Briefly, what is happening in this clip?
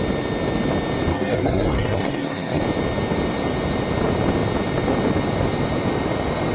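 Steady rush of air over a camera carried on a model glider in flight, with a faint, unchanging high whine over it.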